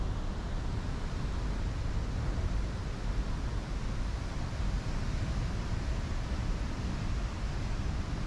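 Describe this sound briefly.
La Fortuna waterfall pouring into its plunge pool: a loud, steady rush of falling and churning water.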